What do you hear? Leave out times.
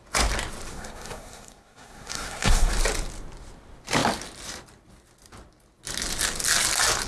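Trading-card box packaging being torn and opened by hand.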